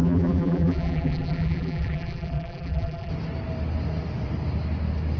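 Low rumble of thunder slowly dying away after a lightning strike. A faint thin steady tone sits over it for a few seconds from about a second in.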